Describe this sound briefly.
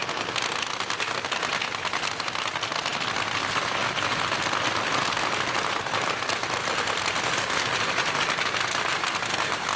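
Drag-racing engine running at close range, heard as a loud, dense, steady crackle.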